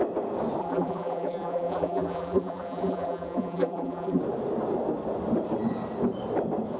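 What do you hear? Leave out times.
KiHa 110 diesel railcar running, heard from the cab: a steady engine and running noise with wheels clicking over rail joints and points.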